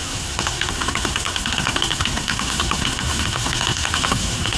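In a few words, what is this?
computer keyboard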